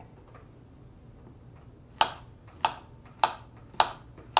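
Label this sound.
taps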